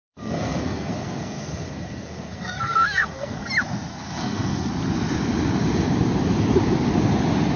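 Atlantic surf breaking and foam rushing up a sandy beach, a steady rush. About two and a half seconds in, a person gives two short, high-pitched cries.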